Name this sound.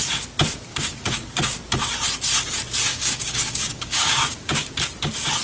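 paintbrush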